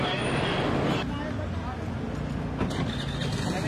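Street noise: a vehicle engine running with a steady low hum under indistinct chatter, louder for about the first second.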